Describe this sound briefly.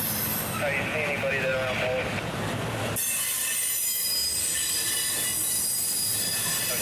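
Freight train passing.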